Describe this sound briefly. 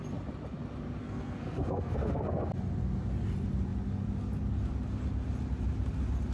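Vehicle engine running steadily under way, heard from inside the vehicle as a constant low hum.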